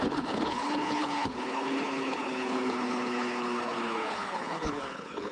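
Blendtec blender motor running steadily with a WildSide jar full of a thick mix of chicken livers and vegetable pulp. Its pitch sags slightly near the end.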